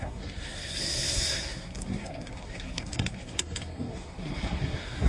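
Handling noises on a kayak as a landing net holding a freshly caught sheepshead is brought aboard and the fish is gripped: scattered small knocks and rustles over a steady low wind rumble on the microphone, with one heavy thump near the end.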